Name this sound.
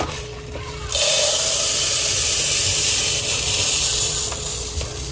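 rice pouring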